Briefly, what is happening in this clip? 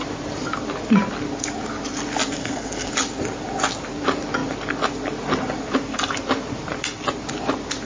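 Close-up mouth sounds of someone chewing raw beef liver with fresh herbs: many short wet smacks and crunches, a few louder ones along the way, over a steady low hum.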